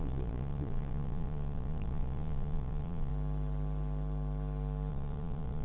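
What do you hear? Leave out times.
Steady electrical mains hum.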